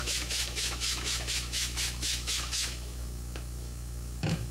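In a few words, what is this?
face treatment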